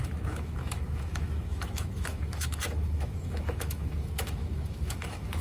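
Irregular small clicks and taps of plastic trim and wiring as loose door sill wires are tucked by hand into the truck's door sill trim, over a steady low hum.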